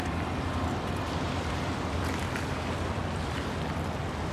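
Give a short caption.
Steady low outdoor rumble of riverside ambience, with a few faint ticks over it.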